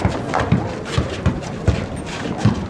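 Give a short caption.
Footsteps of several people running and walking on a paved alley, heard as irregular thuds and scuffs, with faint voices of children playing.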